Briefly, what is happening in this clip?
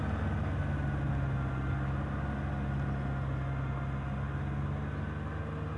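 Kubota M6040 SU tractor's four-cylinder diesel engine running steadily as it pulls a rotary tiller through wet paddy mud. The sound gets quieter as the tractor draws away.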